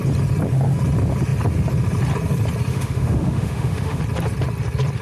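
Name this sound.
motorcycle engine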